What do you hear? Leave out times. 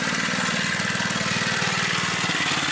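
Small gasoline mini bike engine running steadily under two young riders.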